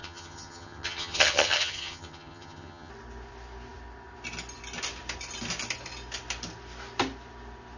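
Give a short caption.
Quarters being fed into a coin pusher arcade machine, clinking and clattering onto the metal playfield and against other coins, in frequent clusters of clinks.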